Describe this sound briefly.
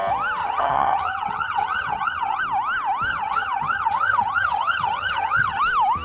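Police car sirens, more than one sounding at once.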